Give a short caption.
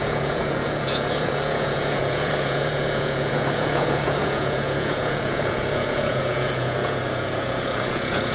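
Yamaha dual-sport motorcycle engine running steadily at low revs while the bike rolls slowly.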